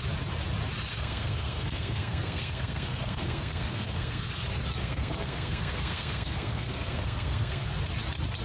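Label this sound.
leaf rustling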